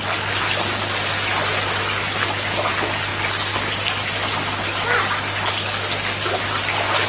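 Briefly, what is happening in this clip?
A crowded mass of lele catfish thrashing in shallow water, making a steady, irregular patter of small splashes and slaps.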